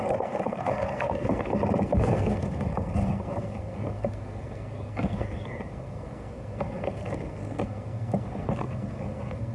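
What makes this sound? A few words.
bracelet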